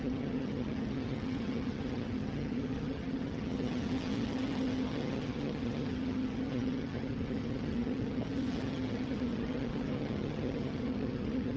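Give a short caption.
Ship's bilge well being pumped out through the bilge suction: water rushing and swirling down into the suction, over a steady machinery hum with a constant low tone.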